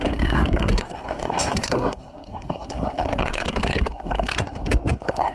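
Underwater, a knife sawing and snapping through nylon fishing net, heard as irregular clicks and scrapes over a low rumble of water moving.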